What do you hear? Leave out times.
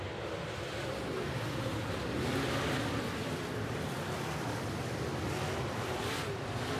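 A pack of dirt modified race cars running hard around a dirt oval, engines at high revs swelling and fading as the cars pass.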